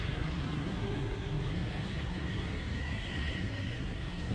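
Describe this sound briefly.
Honda Winner V1 150cc single-cylinder motorcycle engine running at a steady pace while riding, under a continuous rush of wind and road noise.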